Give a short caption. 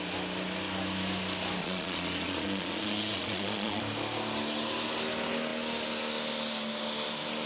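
Light Pro pulling tractor's engine running hard under load as it drags the weight-transfer sled: a steady drone.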